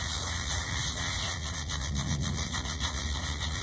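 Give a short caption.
A hand-held scrub brush scrubbing the face of an old stone headstone with rapid, rhythmic back-and-forth strokes.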